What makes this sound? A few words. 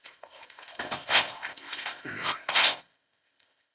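TV dismantling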